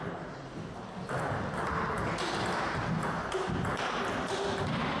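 Table tennis rally: the ball clicking off the rackets and bouncing on the table in a quick back-and-forth rhythm of about two hits a second, starting about a second in after the serve.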